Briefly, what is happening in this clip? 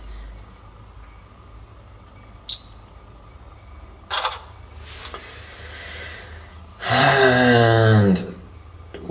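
A Samsung Galaxy phone camera taking a photo.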